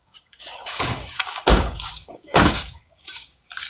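Car doors being shut: two heavy thuds a little under a second apart near the middle, with a fainter knock just before them.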